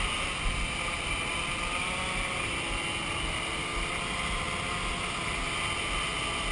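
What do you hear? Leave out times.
Hexacopter's brushless motors and propellers whirring faintly, several pitches wavering slowly up and down as the motor speeds change.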